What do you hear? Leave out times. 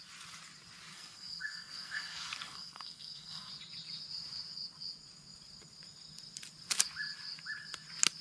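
Evening waterside nature sound: a steady high chorus of insects over a low steady hum.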